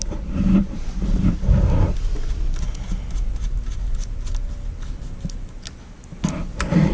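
Light, irregular clicks and taps of hands and a small tool working on a riflescope's ring caps and screws, over a low steady rumble of handling.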